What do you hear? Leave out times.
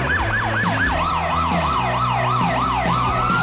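Emergency-vehicle sirens spliced one after another. First come steady tones.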